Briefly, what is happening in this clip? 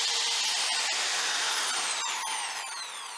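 Black & Decker TM650-B2 corded hammer drill running in reverse with no load, the motor's whine rising and falling in pitch as the trigger varies its speed. The drill now spins freely, cleaned of the dirt that had made its chuck lock.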